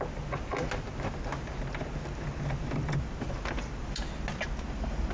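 Scattered light clicks and taps of hands handling a car's plastic interior door trim panel, over a low steady hum.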